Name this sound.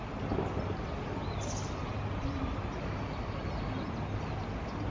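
ambient noise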